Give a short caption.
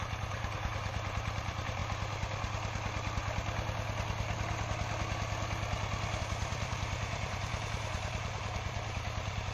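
Two-wheel power tiller's single-cylinder diesel engine running steadily, with a fast, even chug, as it pulls a wooden plank leveller across the field.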